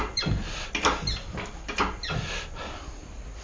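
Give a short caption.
Hydraulic engine hoist being worked while it holds a hanging engine: a string of irregular metal clicks and clunks.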